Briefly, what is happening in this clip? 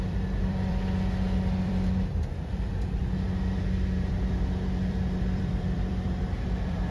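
Tractor-trailer truck driving at road speed: a steady low engine drone and road rumble.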